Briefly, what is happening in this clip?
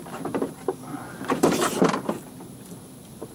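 Scattered knocks, clicks and scrapes of metal and plastic as a pickup's radiator and its plastic shroud are worked loose and lifted out of the front end, with quiet gaps between them.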